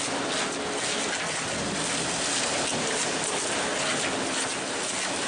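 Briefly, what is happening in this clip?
Genox shredder's hooked cutter shafts gripping and tearing a car tyre: a loud, steady grinding din broken by frequent sharp cracks.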